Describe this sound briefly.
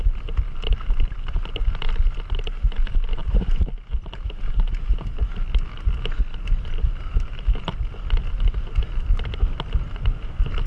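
Mountain bike being ridden over a rough trail: a steady deep rumble of wind and bumps buffeting the microphone, with a faint higher rattle over it.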